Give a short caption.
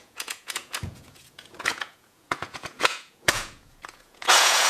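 Several clicks from the trigger and handling.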